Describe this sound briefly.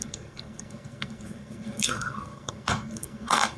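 A mouthful of Snezhok edible chalk being chewed close to the microphone.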